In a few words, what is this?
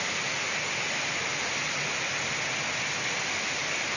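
waterfall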